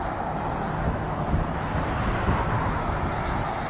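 Steady rumble of road traffic on the highway bridge alongside, mixed with wind noise on the microphone.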